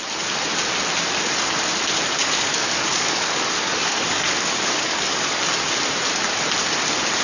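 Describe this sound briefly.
Steady rushing of water from a small stream cascading over rocks.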